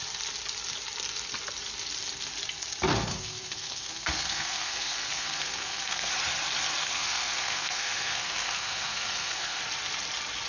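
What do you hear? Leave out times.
Onions and ginger-garlic paste sizzling steadily in oil in a large pot while marinated chicken is scraped in from a bowl and stirred.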